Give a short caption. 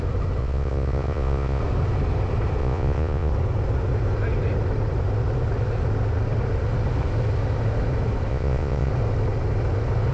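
Steady wind rumble on the microphone of a moving bicycle, mixed with road traffic noise.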